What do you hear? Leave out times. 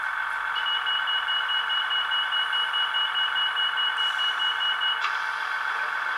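Sound decoder in a model Class 158 diesel multiple unit playing its engine shut-down sequence through the model's small built-in speaker.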